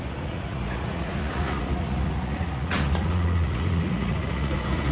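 Steady low hum of a running engine, growing slightly louder, with one sharp click about three seconds in.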